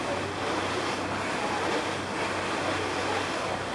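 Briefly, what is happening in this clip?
Wind buffeting the microphone over the steady rush of choppy sea water, with a faint low hum underneath.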